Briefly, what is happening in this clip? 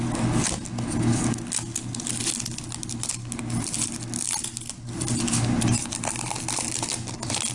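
A steady low hum.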